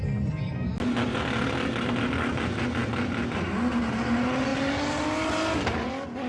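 Car engine at a drag race, revving with its pitch rising steadily for a couple of seconds. The pitch drops sharply about six seconds in, then holds steady.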